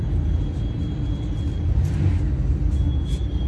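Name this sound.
background noise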